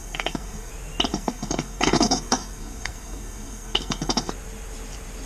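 Plastic squeeze bottle of acrylic paint being squeezed upside down, paint and air sputtering from the nozzle in four bursts of rapid crackling, the loudest about one and a half seconds in.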